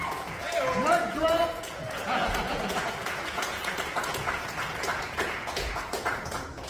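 Audience applauding in a club room, with whoops and shouts from the crowd over the clapping; the applause dies down near the end.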